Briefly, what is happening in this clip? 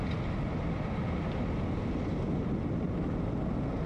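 Motorcycle on the move: steady wind rush and road noise on a helmet-mounted camera's microphone, with the bike's engine mixed in and no change in pace.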